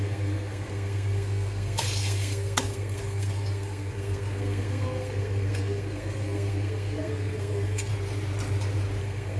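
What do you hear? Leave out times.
A plastic spatula knocks and scrapes against a steel kadai and a steel bowl as fried brinjal slices are lifted out of hot oil and laid into curd. Oil sizzles faintly under a steady low hum, and a few sharp knocks stand out.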